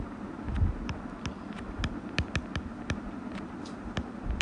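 Stylus tip tapping and clicking on a tablet's glass screen while handwriting, as irregular quick clicks, with a couple of dull low knocks.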